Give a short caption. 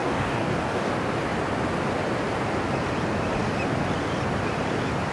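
Ocean surf washing and breaking, a continuous rushing noise that swells and eases.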